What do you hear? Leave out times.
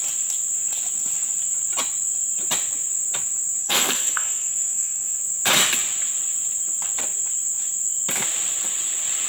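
A steady high-pitched insect drone runs throughout. Over it come scattered sharp knocks and snaps from a long-pole harvesting sickle (egrek) working at a tall oil palm's fruit stalks and fronds.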